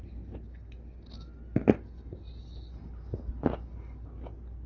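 Close-up sounds of a person biting and chewing red grapes, with scattered sharp crunches. The loudest crunch comes about two seconds in and another a little before four seconds.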